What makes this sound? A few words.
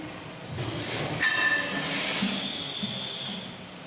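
injection moulding machine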